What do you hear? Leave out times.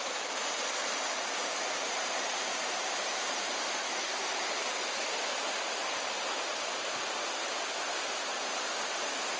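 Mitaru Gongen Falls, a narrow waterfall, pouring into its rock plunge pool: a steady, even rush of falling water.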